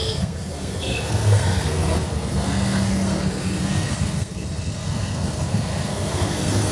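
Steady low engine rumble, growing a little louder near the end.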